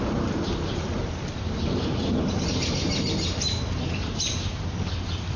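Steady low rush of a mountain stream, with a small bird's quick chirping trill about two and a half seconds in.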